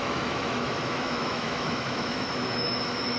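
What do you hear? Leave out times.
Train running on the rails, a steady loud rumble and rush.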